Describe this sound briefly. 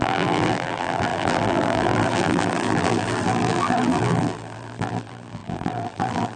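Rally cars driven hard one after another, engines revving high and dropping at each gearchange.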